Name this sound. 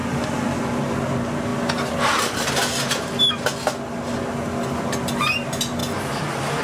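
dishes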